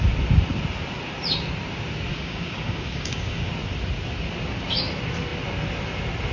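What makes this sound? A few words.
bird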